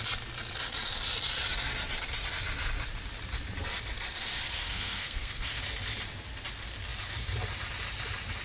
白玉瀑布, Jhiben - Cicadas sound
No water waterfall, Sound from pressure pipe
Taitung County, Taiwan, September 2014